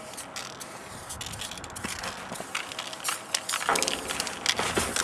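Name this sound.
spray can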